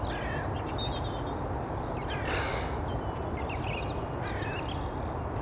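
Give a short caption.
Early-morning birdsong: many small birds chirping and whistling, with a few harsh crow caws, over a steady low background rumble.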